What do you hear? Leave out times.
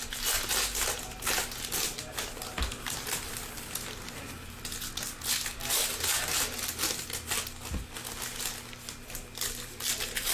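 Foil wrappers of trading-card packs crinkling and rustling as the packs are handled and stacked, in irregular crackly bursts, over a faint steady low electrical hum.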